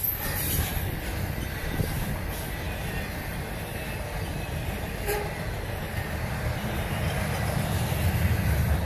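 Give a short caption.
Freight cars of an intermodal train rolling past at trackside: a steady low rumble of wheels on rail.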